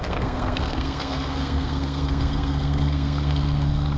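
Electric bike's motor humming steadily, its pitch rising slightly about half a second in, under the noise of wind on the microphone.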